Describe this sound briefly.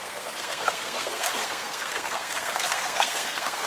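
Soft lake water lapping and trickling, with many small irregular drips and splashes.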